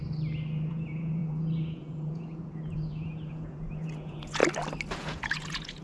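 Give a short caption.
Small birds chirping and singing over a steady low hum.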